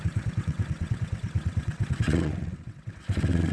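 GY6 single-cylinder four-stroke scooter engine running at idle with even, rapid firing pulses. A little past three seconds in it sags, then picks up again and runs louder. The idle mixture screw is being set richer.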